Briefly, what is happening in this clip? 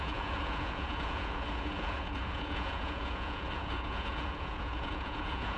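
Motorcycle riding at a steady pace: the engine runs evenly with a constant hum under a loud low rumble, with no change in speed or load.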